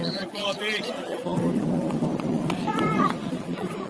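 Voices on a soccer field: high-pitched shouts and calls, the first in the opening second and another about three seconds in, over a steady background murmur of talk.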